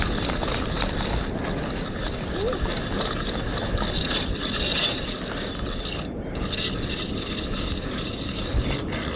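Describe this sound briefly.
Spinning reel being cranked steadily under load while a hooked gar is fought in, its gears whirring, with water lapping against the boat.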